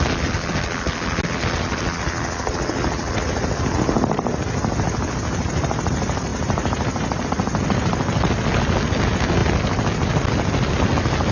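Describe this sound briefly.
Helicopter rotor and engine noise, a steady loud drone with a rapid chop, heard from the aircraft carrying the camera.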